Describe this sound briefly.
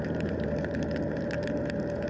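Steady motor hum heard underwater.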